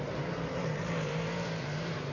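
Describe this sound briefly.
A field of dirt modified race cars running their V8 engines around a dirt oval. The engine note is loud and continuous and wavers up and down as the cars pass.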